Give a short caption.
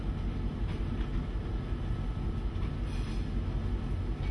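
Diesel locomotive running along the line: a steady low rumble of engine and wheels on the rails.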